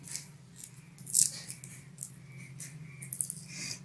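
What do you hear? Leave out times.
Tape being peeled off a freshly painted hatchet head: irregular crackling and rustling as it pulls away.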